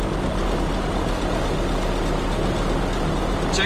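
Light aircraft's piston engine idling steadily just after start, a constant low propeller drone heard from inside the cockpit.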